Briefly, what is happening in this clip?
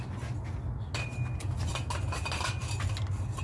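A socket wrench clicking and clinking on a connecting rod cap nut of a MerCruiser 3.0 L engine.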